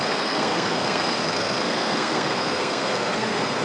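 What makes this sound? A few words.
waterfall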